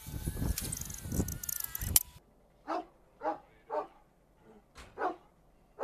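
A dog barking repeatedly, six or so barks spaced about half a second to a second apart, starting a little over one and a half seconds in. Before the barks there is a low rumbling noise that cuts off suddenly.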